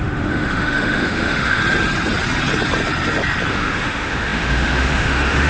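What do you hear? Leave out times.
Land Rover Defender driving slowly past close by on a gravel track.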